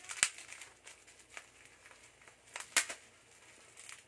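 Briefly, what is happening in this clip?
Plastic packaging being handled and pulled open: soft crinkling and crackling with a few sharp snaps.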